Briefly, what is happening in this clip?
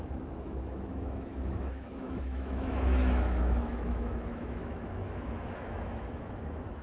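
City road traffic heard from a moving bicycle, over a constant low rumble.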